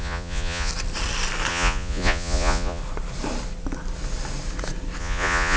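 Small plastic bag of rhinestones crinkling and rustling as it is handled, with a few light clicks.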